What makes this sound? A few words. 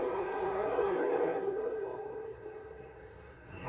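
train horn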